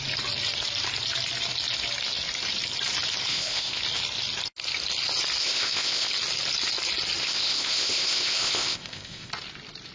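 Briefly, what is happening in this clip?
Flour-coated chicken drumsticks deep-frying in hot oil: a dense, steady sizzle.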